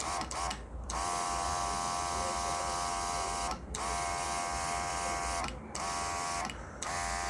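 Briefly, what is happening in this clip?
Small electric motor of a cordless portable airbrush compressor running with a steady whine and a hiss of air through the airbrush.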